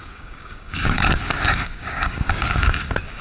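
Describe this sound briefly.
Shallow, stony stream running steadily close by, with several bouts of splashing and knocking from hands working in the water.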